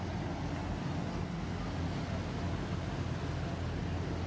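Steady low rumble and rushing noise of a Thames river tour boat under way: engine drone mixed with the wash of water and wind.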